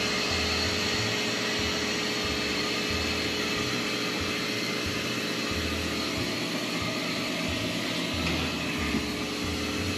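Steady machine whir with a hissing rush, with uneven low rumbling underneath.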